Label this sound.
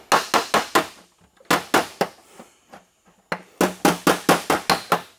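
hammer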